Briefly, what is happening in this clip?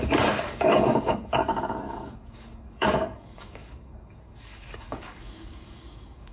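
Cast aluminium bronze coins clinking and scraping against one another as they are handled, with quick metallic clicks in two busy spells.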